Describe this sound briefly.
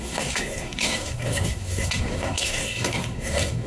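Malta oranges being peeled by hand, the rind tearing away in a run of short, irregular crackles and snaps.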